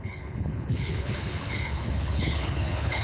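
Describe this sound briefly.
Amtrak train hauled by two GE Genesis P42DC diesel locomotives passing close by.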